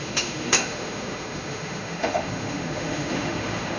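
Steady frying hiss from a pan on a gas stove, with two sharp metal clinks of a utensil against the pan within the first second.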